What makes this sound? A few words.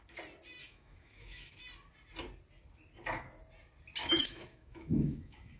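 finch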